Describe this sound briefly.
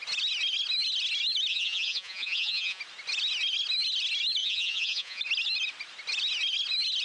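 Lesser whistling ducks calling.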